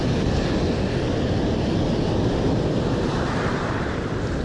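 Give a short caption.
Ocean surf washing in and breaking close by in a steady, loud rush, with wind on the microphone.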